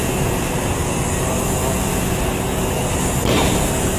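Steady background noise with no clear pitch, and a single sharp knock about three and a half seconds in.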